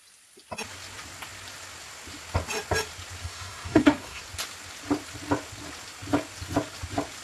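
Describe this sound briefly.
Knife tapping on a wooden cutting board as a green chili is chopped.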